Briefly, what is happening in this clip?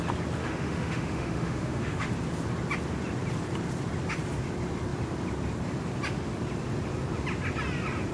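A flock of birds calling.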